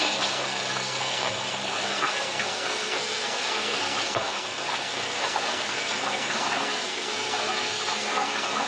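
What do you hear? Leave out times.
Tap water running steadily into a kitchen sink and down its drain.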